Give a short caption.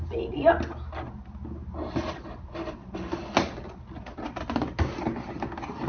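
Cardboard toy box being cut and opened by hand: scissors snipping through the tape, cardboard scraping and sliding, and scattered knocks and taps as the box and its inner tray are handled.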